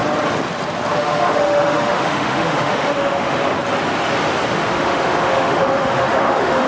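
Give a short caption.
Cruiser motorcycle engines running at low speed as the bikes are ridden slowly through cone maneuvers, under a steady rushing noise.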